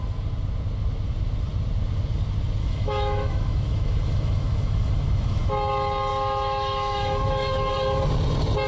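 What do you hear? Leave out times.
Union Pacific diesel freight locomotives approaching and passing, their engines a heavy low rumble, while the lead unit's multi-chime air horn sounds in blasts.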